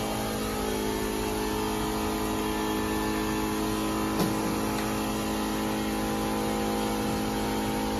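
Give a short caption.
Heidelberg buckle folding machine running steadily, an even mechanical hum of its motor and rollers.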